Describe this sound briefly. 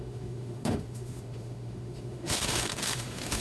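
Gloved hands handling a glass candle jar and sheets of labels.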